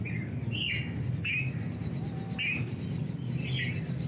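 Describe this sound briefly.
Birds chirping: short high chirps in quick clusters of two to four, repeated throughout.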